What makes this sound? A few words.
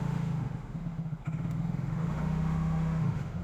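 motor scooter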